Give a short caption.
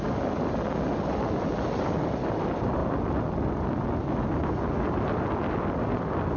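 Steady wind buffeting on the microphone while riding a bicycle along an asphalt road, with rumble from the moving ride.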